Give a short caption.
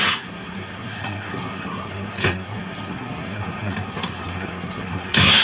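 Butterfly mixer grinder grinding sugar into powder.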